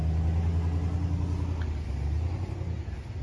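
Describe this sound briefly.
Loud low rumble around a car.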